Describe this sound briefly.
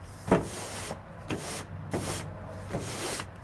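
Push broom with stiff natural-fibre bristles on an extendable pole sweeping sawdust across a ribbed truck bed mat.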